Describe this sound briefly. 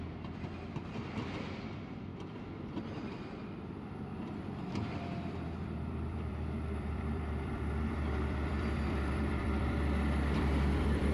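Diesel engine of a DAF XF 105 tipper semi-truck working on a gravel quarry road, growing louder as the truck comes up to and alongside the listener.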